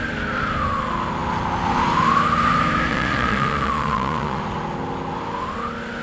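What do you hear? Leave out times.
A siren wailing.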